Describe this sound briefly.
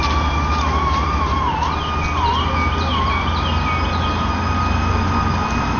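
A high, wavering tone that dips and rises several times.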